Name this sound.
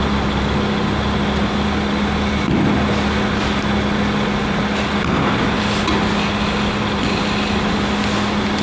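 knocks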